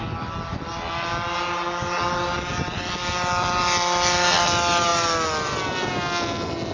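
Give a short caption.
Single-cylinder two-stroke petrol engines of radio-controlled scale Hurricane and Spitfire models (DLE 20cc and DLE 35cc) flying overhead, the propeller drone swelling and rising and falling in pitch as they make two passes.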